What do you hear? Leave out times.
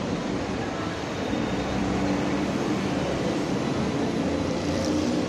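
Street traffic.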